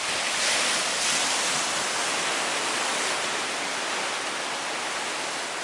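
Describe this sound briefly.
Ocean surf breaking and washing over black lava rocks: a steady hiss of rushing water that swells and eases as the waves come in.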